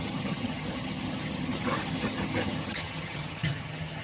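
A steady hiss that cuts off about three seconds in with a sharp click, then a dull knock half a second later, as a handheld paint-pouring tool is switched off and set down.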